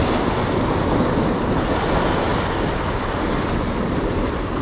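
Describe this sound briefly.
Wind buffeting the microphone over the steady wash of sea waves against the rocks.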